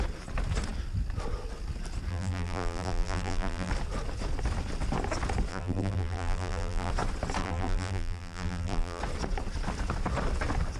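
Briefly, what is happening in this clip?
Orbea Rallon 29er mountain bike being ridden over rough trail, picked up by an action camera: a constant, irregular clatter of knocks and rattles from the tyres and bike over roots and rocks, over a deep rumble of wind on the microphone.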